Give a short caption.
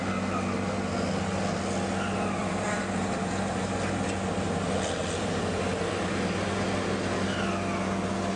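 Ship's crane machinery running steadily while it hoists and swings a shipping container, a loud even drone.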